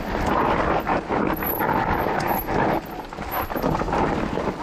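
Mountain bike rolling over a dry dirt trail: a steady rush of tyre and trail noise, broken by frequent short knocks and rattles from the bike.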